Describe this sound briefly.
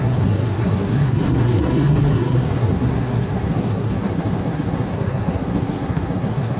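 A motorbike engine running steadily.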